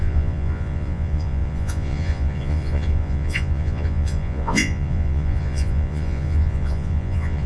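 Close-miked chewing of soft, gravy-soaked poutine. Scattered small clicks come through it, the sharpest about four and a half seconds in.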